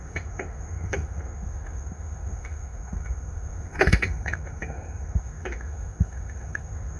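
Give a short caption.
Close-up hand-work noise with scattered light clicks and knocks as a screw on an outboard carburetor linkage is tightened.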